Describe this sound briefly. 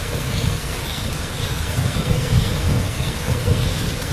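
Outdoor nature ambience.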